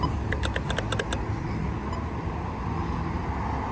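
Steady road traffic rumble from passing cars. About half a second in comes a quick run of about eight sharp ticks lasting under a second.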